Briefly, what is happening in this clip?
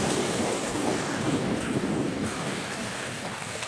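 A trailered fishing boat being backed down a ramp and floated off into a lake, with wind on the microphone. Scattered clicks and rattles come first.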